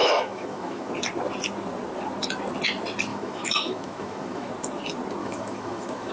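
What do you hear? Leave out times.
Close-miked eating of a soft cream-filled crepe roll cake from a spoon: quiet wet chewing and small mouth clicks.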